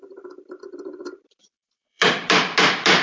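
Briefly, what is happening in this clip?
Hand tools working a wooden hatchet handle: a few slow, rough file strokes on the wood.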